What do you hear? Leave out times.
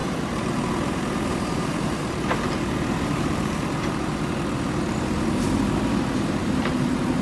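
JCB 3DX backhoe loader's diesel engine running steadily under hydraulic work.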